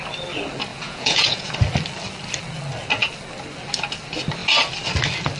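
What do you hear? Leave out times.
Metal ladle scraping and knocking against the side of a metal cooking pot while cooked biryani rice is mixed, in short separate clatters.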